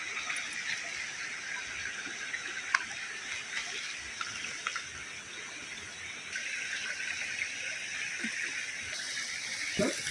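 Steady rushing of flowing stream water, with a few faint clicks and knocks.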